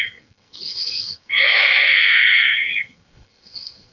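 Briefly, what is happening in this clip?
A woman breathing audibly while holding a yoga side plank.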